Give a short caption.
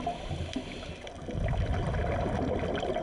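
Scuba diver's regulator underwater.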